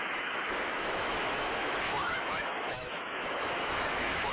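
Steady rushing noise of an MH-65 Dolphin helicopter hovering, heard through the aircrew's intercom.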